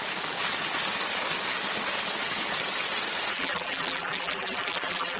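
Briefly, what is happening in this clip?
Small waterfall pouring onto rocks into a foaming pool: a steady, even rush and splash of falling water.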